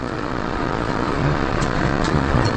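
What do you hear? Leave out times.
New Holland tractor's diesel engine running steadily as it carries a log on its front forks.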